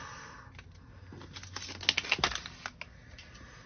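Rustling and crinkling of a torn-open foil trading-card booster pack as its cards are pulled out and handled, with scattered sharp clicks, the busiest stretch about two seconds in.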